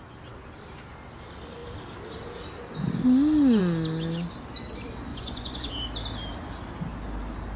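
Songbirds chirping and twittering over a soft steady hiss of outdoor ambience. About two and a half seconds in, a low sound rises and then falls in pitch for about a second and a half, louder than the birds.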